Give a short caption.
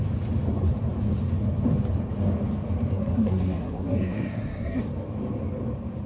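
Electric commuter train heard from inside the carriage: a steady low rumble and rolling noise of wheels on track.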